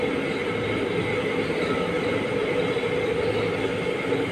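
Steady rumbling background noise with no voices, heard during the silent prostration of a congregational prayer.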